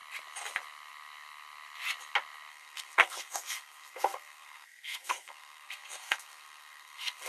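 Light, scattered taps, knocks and scrapes of pine boards and a pencil being handled on a worktable while the joint is marked out, over a faint steady hum.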